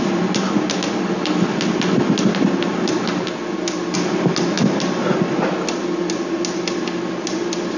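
Chalk writing on a blackboard: irregular sharp taps and clicks, several a second, that thin out about halfway through.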